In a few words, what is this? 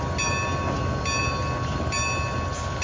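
locomotive bell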